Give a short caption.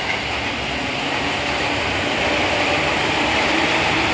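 Seibu 2000 series electric train running past at close range.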